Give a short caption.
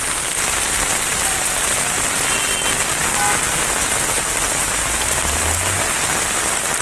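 Heavy rain falling steadily on a street, a continuous even hiss.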